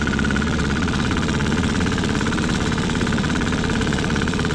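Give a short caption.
Pasquali walking tractor's single-cylinder engine running steadily with its rotary tiller, working the soil.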